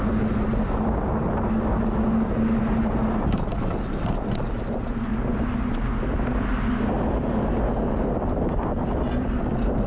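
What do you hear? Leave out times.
Wind rushing over the microphone and tyre noise of a bicycle riding along a trail, over a steady low hum.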